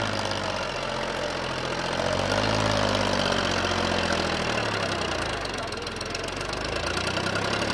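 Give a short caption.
Powertrac 434 DS tractor's three-cylinder diesel engine working hard under load as it pulls a heavily loaded double-axle sand trailer up out of a soft sand pit.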